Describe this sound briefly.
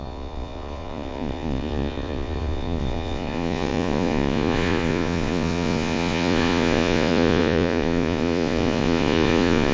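An SNCF push-pull train of Corail passenger coaches rolls slowly past along the platform with a steady rumble of wheels on rail and a faint high squeal.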